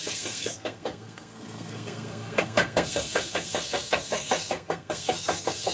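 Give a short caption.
Bench grinder's abrasive wheel grinding the edge of a steel sickle blade: a hissing grind with rapid rhythmic pulsing as the blade is worked against the wheel, over the steady hum of the motor.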